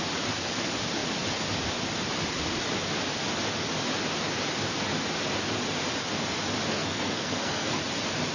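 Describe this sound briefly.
Okgye Falls, a waterfall of about 20 m, pouring onto rock: a steady, unbroken rushing hiss of falling water that does not change.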